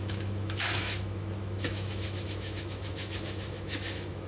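Graham cracker crumbs poured from a canister into a measuring cup: faint soft rustling and pattering, the clearest about a second in, over a steady low hum.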